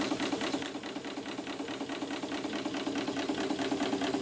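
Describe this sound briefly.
Märklin 4159 live-steam model stationary engine running steadily under steam, a fast even mechanical beat from its cylinders and motion, while it drives a dynamo by belt.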